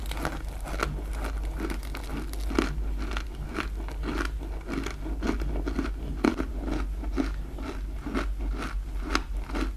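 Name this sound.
chewing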